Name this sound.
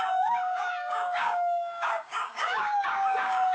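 dog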